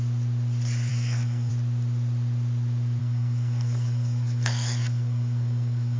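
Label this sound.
embroidery thread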